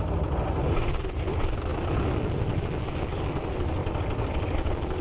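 A large engine running steadily: a low rumble with a faint wavering whine above it, and a few light knocks about a second in.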